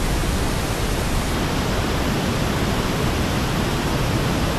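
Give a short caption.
Steady pink-noise test signal.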